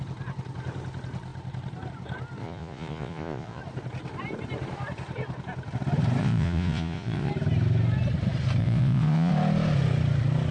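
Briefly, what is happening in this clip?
Polaris RZR side-by-side engine running at low, steady throttle with a fast chug as it creeps down a steep rock face.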